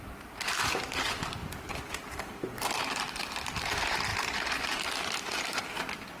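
Thin clear plastic bag crinkling and rustling in the hands as a TV remote control is pulled out of it, in two spells, dying away about five and a half seconds in.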